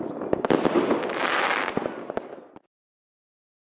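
Fireworks crackling and popping: a quick run of sharp pops with a brief swell in the middle, cutting off suddenly just before three seconds in.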